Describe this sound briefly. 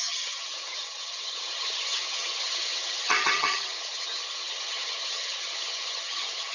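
Chopped tomato, onion and garlic sizzling in hot oil in a stainless steel pot as they are stirred.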